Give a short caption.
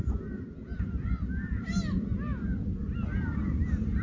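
A flock of birds calling: many short, overlapping rising-and-falling calls, over a steady low rumble.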